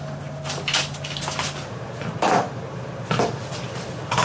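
A few separate dull knocks as small rubber-tyred wheels are handled and set down on a tiled floor, the loudest about halfway through. A faint steady hum stops about two seconds in.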